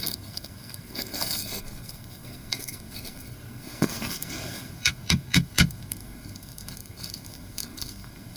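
Metal chisel scraping and picking at gritty rock and soil. A little past the middle come four sharp metallic taps in quick succession, about four a second.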